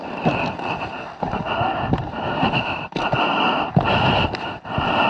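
Dirt bike ridden over a rough trail: the engine revs up and down, with repeated knocks and scrapes from the terrain and wind noise on the camera microphone.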